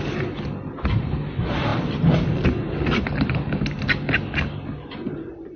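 Light plastic clicks and creaks of a small tripod's phone clamp being loosened and turned by hand, a quick string of ticks that thins out near the end.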